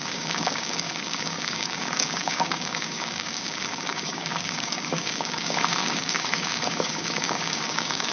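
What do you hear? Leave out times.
A steady crackling hiss with many small crackles, at an even level throughout.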